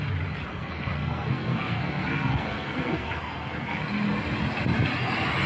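A car's engine running on the street with indistinct voices around it, and a sharp knock a little after four and a half seconds in.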